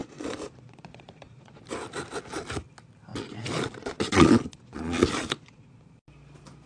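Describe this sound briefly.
Shipping package being torn open by hand.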